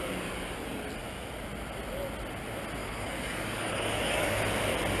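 Steady rumble of heavy road traffic passing on a busy multi-lane road, engines and tyres blending into one noise that swells slightly near the end.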